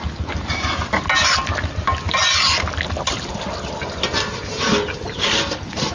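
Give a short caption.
Food frying in a pan while it is stirred: a steady sizzle with the scrape and clink of a stirring utensil against the pan.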